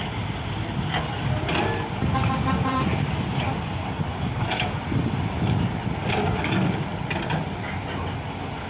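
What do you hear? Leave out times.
Diesel engines of Cat 320C hydraulic excavators and dump trucks running steadily, with scattered clanks and thuds as soil and rocks are dropped from the bucket into a truck's steel bed.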